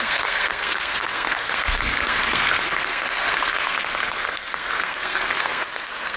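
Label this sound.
audience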